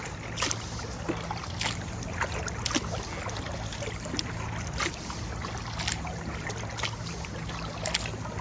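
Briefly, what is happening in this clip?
Kayak being paddled.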